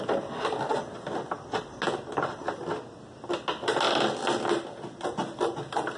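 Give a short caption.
Thin PET plastic jug crackling and clicking as a small blade cuts a circular hole through its side, in irregular sharp crinkles and snaps.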